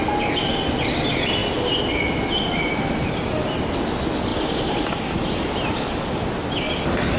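Small birds calling in short, high chirps over a steady outdoor background hiss. Near the end, a louder low rush of wind on the microphone comes in.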